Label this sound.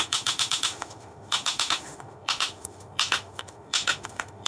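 hand tool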